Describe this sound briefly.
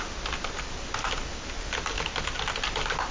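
Computer keyboard keys clicking as a command is typed.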